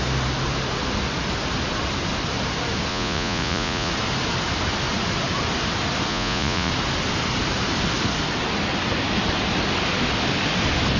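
Artificial waterfalls pouring down a rock face right beside the walkway, a loud, steady rush of falling water.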